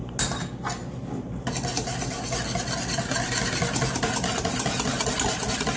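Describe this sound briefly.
Wire whisk beating a mayonnaise-based white barbecue sauce in a stainless steel mixing bowl: rapid, continuous clinking and scraping of the wire against the metal bowl.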